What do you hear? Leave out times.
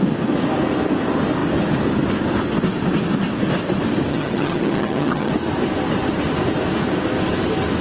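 Freight train cars (tank cars, covered hoppers and boxcars) rolling past close by: a steady, loud rumble with the clickety-clack of wheels over rail joints.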